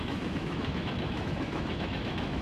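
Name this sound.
freight train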